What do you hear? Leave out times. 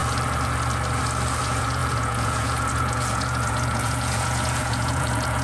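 Freshly baked doria (Japanese rice gratin) faintly sizzling and crackling in its glass baking dish, over a steady low hum.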